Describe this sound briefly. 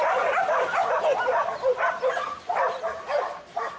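Dogs barking and yipping rapidly and almost without pause, the calls crowding over one another.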